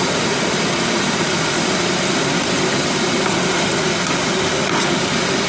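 Steady fan-like rushing noise, with a few light clicks and knocks in the last two seconds.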